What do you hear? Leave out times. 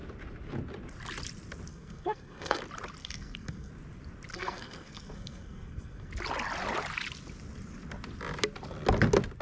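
A kayak moving on the water: splashing and water sloshing, with scattered knocks and thumps against the hull.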